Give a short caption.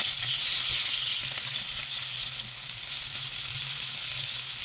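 Lucban longganisa sausages sizzling in their own rendered fat in a pan: a steady frying hiss with a few small pops.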